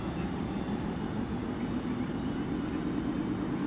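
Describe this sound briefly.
Radio-controlled model semi-truck running steadily while its hydraulic tipper body raises.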